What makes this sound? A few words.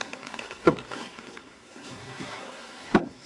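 knocking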